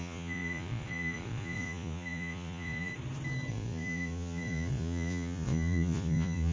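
Vehicle's reverse-gear warning beeper sounding in the cabin, a steady high beep about twice a second, signalling that reverse is engaged. Underneath, the freshly overhauled Suzuki K6A three-cylinder engine runs steadily as the vehicle backs up.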